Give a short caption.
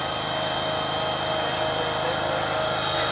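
An ATV engine running steadily.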